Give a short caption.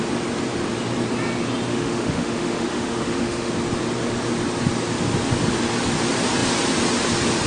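Steady hiss with a low hum from a home camcorder's soundtrack while it is carried and swung around.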